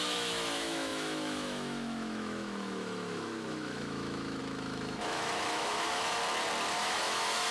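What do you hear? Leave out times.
KTM 890 Duke's parallel-twin engine through an Austin Racing exhaust on a motorcycle dyno.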